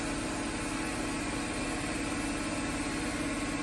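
JCB Fastrac's 6.6-litre AGCO Power diesel engine running steadily at about 2100 rpm under load on a power dynamometer, with a steady droning tone and even pitch throughout.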